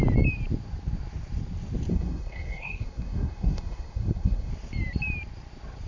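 Footsteps swishing and thumping through tall meadow grass. A faint short chirp repeats evenly, about every two and a half seconds.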